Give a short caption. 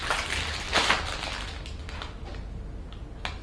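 Household handling noises: scattered knocks, clicks and rustles.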